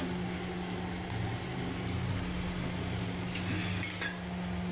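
Steel spoon clinking and scraping lightly against an iron tawa as oil is spread over a paratha, a few clinks over a steady low hum.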